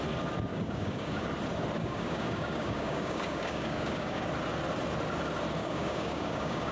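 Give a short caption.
Wind buffeting the microphone over outdoor background noise.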